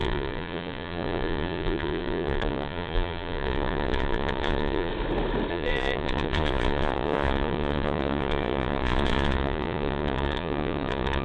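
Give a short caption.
A freight train of empty coal hopper cars rolling past, a steady rumble and clatter of wheels on rail.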